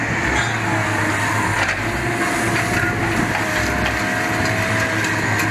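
Sennebogen wheeled material handler with an orange-peel grapple working a scrap and debris pile: a steady engine hum under a constant crackle and crunch of debris as the grapple grabs a load.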